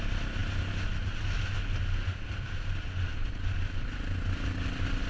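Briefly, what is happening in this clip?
Dirt bike engine running steadily while riding a gravel road, with wind noise on the rider-mounted camera's microphone.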